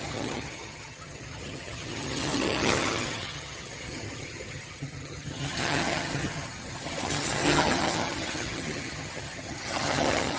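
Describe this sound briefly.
Small waves breaking and washing up a pebble beach.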